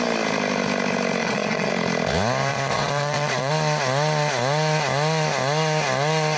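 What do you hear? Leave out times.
Stihl MS 382 two-stroke chainsaw ripping lengthwise through a timber beam.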